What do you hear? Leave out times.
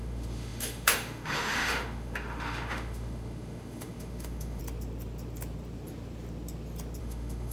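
Grooming scissors snipping the beard hair of a West Highland White Terrier: scattered quick snips and clicks, a few sharper ones, over a low steady hum.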